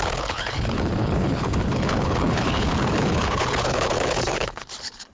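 Rough, rumbling noise from an RC plane moving along rough tarmac, picked up by its onboard camera microphone. It cuts off abruptly about four seconds in as the plane comes to rest.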